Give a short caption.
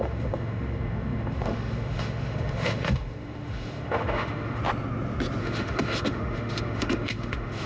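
Jeep Avenger's 1.2-litre turbocharged three-cylinder petrol engine running with a steady low hum, broken by irregular sharp clicks and knocks.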